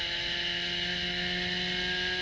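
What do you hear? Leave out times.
Spec Racer Ford Gen3's four-cylinder engine at race pace, heard from the open cockpit over wind noise.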